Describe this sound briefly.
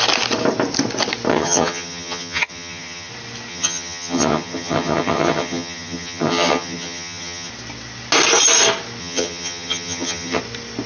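Thin metal brake pad clips clinking and rattling as they are pulled off and fitted onto a steel disc brake caliper bracket: a string of light, irregular metallic clicks.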